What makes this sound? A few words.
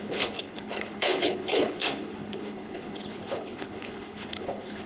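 welder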